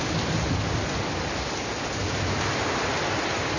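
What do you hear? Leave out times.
Heavy rain falling steadily on trees and waterlogged ground, an even, unbroken hiss.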